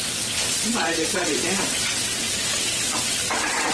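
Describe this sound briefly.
Crab pieces frying in oil in two skillets, a steady sizzle, with the odd scrape and clink as they are turned over in the pans.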